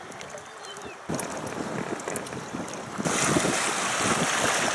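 Wind buffeting the microphone over choppy river water splashing around an inflatable boat, getting louder in two sudden steps, after about a second and again about three seconds in.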